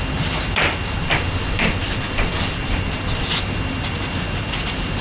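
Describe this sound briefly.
Felt-tip marker writing numbers on paper: faint scratching and tapping strokes.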